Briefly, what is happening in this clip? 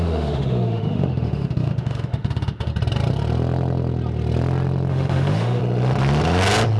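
Car engine revved through a dual-tip exhaust.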